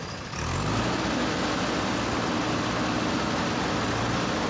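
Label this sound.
backhoe loader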